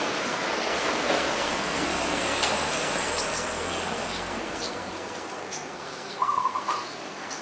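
Outdoor ambience: a steady hiss with scattered short, high bird chirps, and a thin steady high whine for a few seconds near the middle. About six seconds in comes a brief burst of rapid, lower-pitched calls, the loudest sound.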